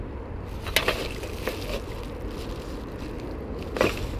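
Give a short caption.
Litter being picked up with a litter-picker grabber: a run of sharp clinks, knocks and rattles of bottles, cans and rubbish dropped into a bag.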